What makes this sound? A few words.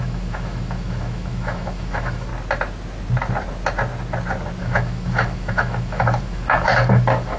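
RC car parts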